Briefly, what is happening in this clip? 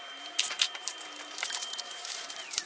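Permanent marker drawn along the edge of a paper template onto a wooden panel: faint scratching over a few faint steady tones.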